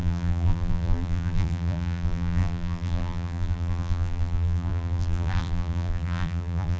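Small waves lapping and splashing against a kayak hull, with scattered light splashes over a steady low hum.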